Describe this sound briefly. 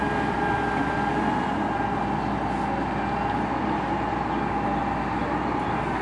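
Builtrite Model 88-TM truck-mounted material handler running steadily, an engine drone with a steady whine from its hydraulics, as the knuckle boom lifts a grapple load of brush up and over into the truck.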